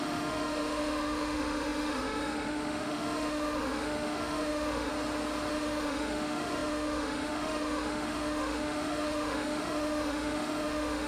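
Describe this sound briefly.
Old propane-fired batch grain dryer running, its big fan giving a steady noise with a constant hum.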